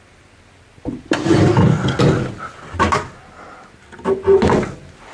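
The drawer and cabinet door of a wooden dining hutch being handled: a drawer slides shut with a scrape and a knock, then the cabinet door is swung and shut, giving a few more wooden knocks, the loudest near the end.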